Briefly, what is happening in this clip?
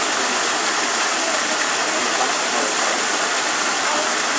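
Steady rush of running water pouring into a pond.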